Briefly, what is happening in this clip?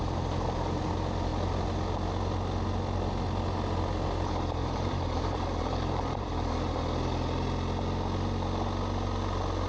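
BMW R1250 GS Adventure's boxer-twin engine running at an even pitch while riding, under a steady rush of tyre and wind noise.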